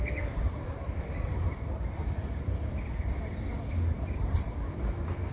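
Outdoor ambience: a high insect call repeating about once a second, with a few short rising chirps over a steady low rumble.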